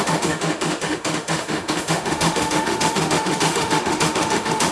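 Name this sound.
embroidery machine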